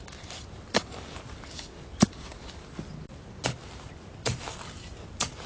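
A knife blade stabbing and chopping into hard, dry soil to dig a hole, with sharp strikes roughly once a second and loose dirt scraping between them.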